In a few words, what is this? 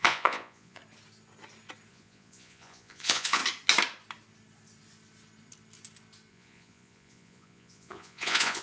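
coins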